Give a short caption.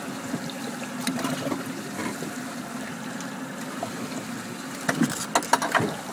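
Steady low hum and faint water sounds of a boat on the water.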